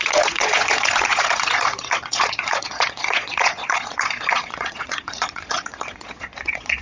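Audience applauding: dense clapping that thins out to a few scattered claps near the end.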